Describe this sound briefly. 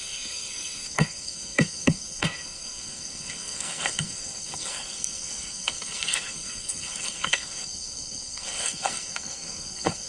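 Sharp strikes of a hand tool on wood, about a dozen in uneven groups through the first two-thirds, over a steady high chirring of crickets and other insects. Fainter small clicks follow.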